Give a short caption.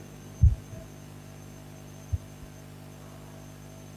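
Steady low electrical hum, broken by a few short, dull low thumps.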